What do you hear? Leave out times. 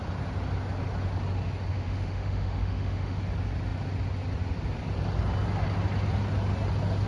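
City bus engine idling with a steady low hum that swells at times, amid bus-interchange vehicle noise.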